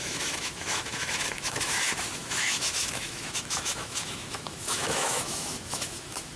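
Paper and cardstock rustling and sliding as the pages and pockets of a handmade mini album are handled and turned, with a few light clicks near the end.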